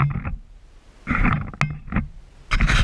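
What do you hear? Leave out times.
Handling noise from a small action camera being gripped and turned on its mount: three bouts of rubbing and scraping with sharp clicks, quiet gaps between them.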